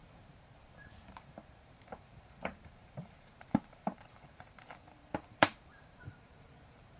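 Small wood cooking fire crackling: scattered, irregular sharp pops and snaps, the loudest about three quarters of the way through.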